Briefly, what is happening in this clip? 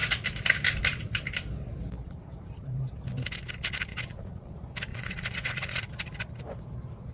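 Three bursts of rapid small clicks and rattles from small metal carburetor parts being handled while jets are changed, with a steady low hum underneath.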